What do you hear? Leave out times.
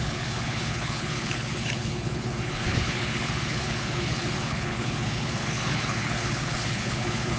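Claas Mega 360 combine harvester running steadily while cutting wheat, its engine and threshing drone growing gradually louder as it approaches.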